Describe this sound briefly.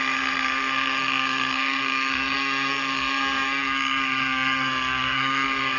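RYTM 2.5 cc model diesel engine running flat out on a test stand with a steady, high-pitched buzz.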